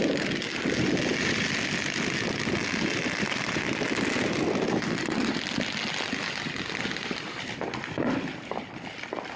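Fireworks hissing and crackling, with scattered sharp pops. The hiss fades after about five seconds, and there is a louder single pop about eight seconds in.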